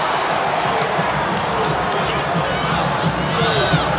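Arena crowd noise from a basketball game, with sneakers squeaking on the hardwood court and a basketball being dribbled.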